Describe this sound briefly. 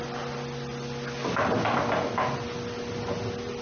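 Steady hum of a benchtop milling machine.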